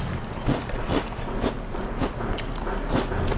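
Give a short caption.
Crunchy bites and chewing of a crisp packaged biscuit, with crinkling of its plastic wrapper as it is handled.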